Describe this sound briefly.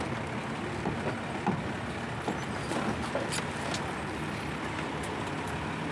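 Truck cab door and its handle being worked: a few light clicks and knocks over a faint low rumble.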